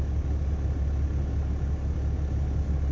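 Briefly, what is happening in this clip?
Inside a 2007 MCI D4500CL coach.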